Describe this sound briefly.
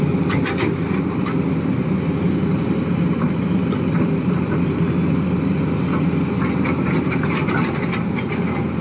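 Tata Hitachi crawler excavator's diesel engine running steadily under load while it digs gravel.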